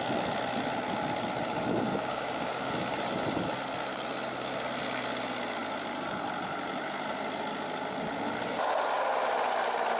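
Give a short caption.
Mahindra tractor's diesel engine running steadily under load as it drives through a flooded paddy field on iron cage wheels.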